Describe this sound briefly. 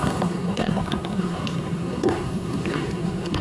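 Irregular clicks, knocks and light clatter of cables and small objects being handled and set down on a wooden desk, over a steady low hum.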